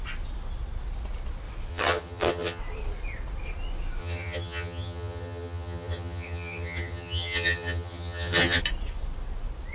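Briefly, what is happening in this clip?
Scattered metallic clicks and clinks of bolts, spacers and needle-nose pliers being worked in behind a steel rear crossmember, with a few sharper knocks.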